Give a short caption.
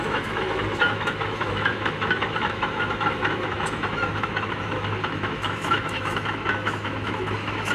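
Small crawler bulldozer's diesel engine running steadily under load with a rapid clatter as it pushes dirt.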